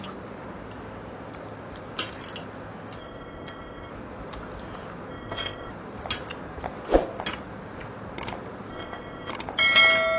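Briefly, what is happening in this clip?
Eating by hand: scattered lip smacks, chewing and small clicks as rice is scooped from steel bowls and eaten.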